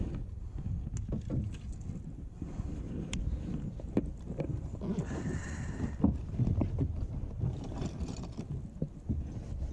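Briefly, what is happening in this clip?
Scattered knocks and bumps in a small wooden boat over a low rumble of wind on the microphone.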